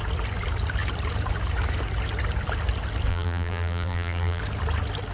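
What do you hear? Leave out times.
A small rivulet of water trickling over stones in a shallow channel beside a grassy path, with a low rumble underneath.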